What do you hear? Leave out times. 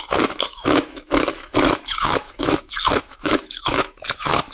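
Crunching and chewing of clear ice with frozen pomegranate arils inside, picked up close on a clip-on microphone.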